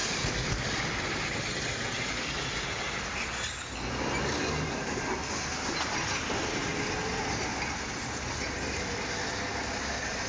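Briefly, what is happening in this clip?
Dalian's old-type tram car running past close by on its street track.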